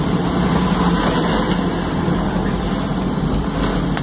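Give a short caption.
Steady engine and road noise of a moving car, heard from inside the cabin while driving through city traffic.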